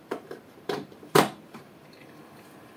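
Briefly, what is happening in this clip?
A run of sharp clicks and knocks from hands handling an aquarium air pump's power cable and plug at the wall socket.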